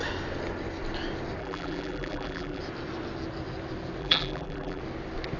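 Hands rubbing and handling fishing tackle (a cork float and line) close to the microphone, with a few sharp clicks about four seconds in and again near the end, over a steady low hum.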